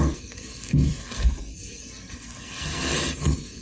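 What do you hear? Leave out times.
Handling noise as a heavy championship belt is lifted out of its padded cloth bag: fabric rustling and a handful of dull thumps and knocks.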